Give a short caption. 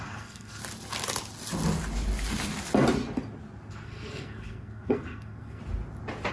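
Plastic cling film crinkling as it is peeled off a silicone muffin mould.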